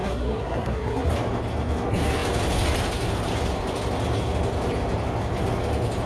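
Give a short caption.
A city bus driving, heard from inside the passenger cabin: a steady low engine and road rumble with rattles from the fittings.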